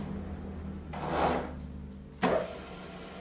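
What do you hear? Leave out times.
Metal lathe running with a motorcycle cylinder head spinning in its chuck.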